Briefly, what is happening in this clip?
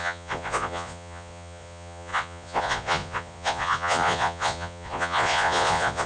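Typing on a computer keyboard in bursts of quick keystrokes with short pauses between words.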